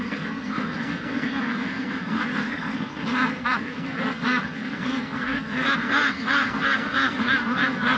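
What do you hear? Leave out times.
A large flock of white domestic ducks quacking all together: a dense, continuous chorus of many overlapping quacks with no let-up.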